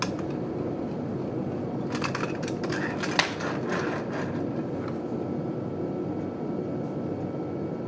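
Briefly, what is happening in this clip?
Scattered light clicks and taps from a tin-plate model tram and its cardboard box being handled, over a steady background hum.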